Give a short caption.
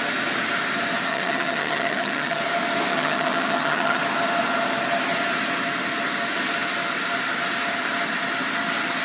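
Alluvial gold ore washing machinery running steadily: a constant mechanical hum with a few steady tones over an even rushing noise.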